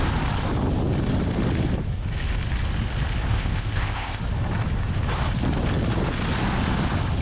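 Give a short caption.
Wind buffeting the microphone of a skier's camera as a steady low rumble.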